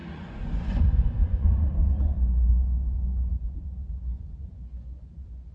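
Deep bass rumble from a film soundtrack played over cinema speakers. It swells up about half a second in, holds strong for a couple of seconds, then slowly fades away.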